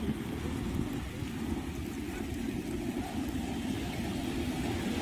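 Steady low rumble of sea wind buffeting the phone's microphone, mixed with the wash of breaking surf.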